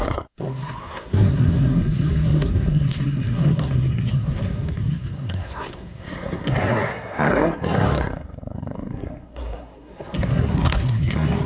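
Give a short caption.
Tiger roaring and growling: a string of deep, rough calls spliced together, with abrupt cuts between the segments.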